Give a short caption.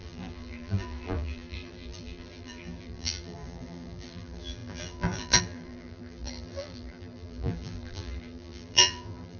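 Metal utensils clinking and scraping against a glass mixing bowl while thick candy mixture is scooped out a spoonful at a time. The sharp clinks come irregularly.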